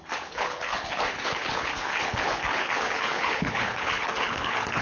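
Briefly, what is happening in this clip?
Audience applauding, a dense steady clatter of many hands clapping.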